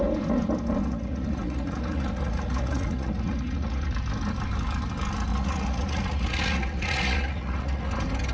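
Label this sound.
car engine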